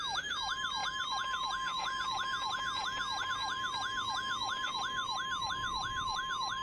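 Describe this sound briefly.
A RadioShack NOAA weather radio sounds a severe thunderstorm warning.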